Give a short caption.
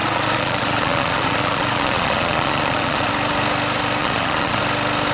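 Push lawn mower's small single-cylinder engine running steadily with antifreeze being dripped into its carburetor.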